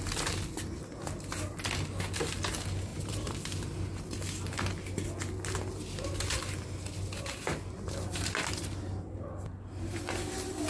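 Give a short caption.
Lumps of dried sand-and-cement mix crushed and crumbled between the fingers, crunching and crackling, with grit and small chunks falling onto a sheet.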